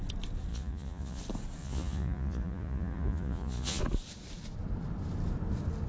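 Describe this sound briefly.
Wind buffeting the microphone: a steady low rumble.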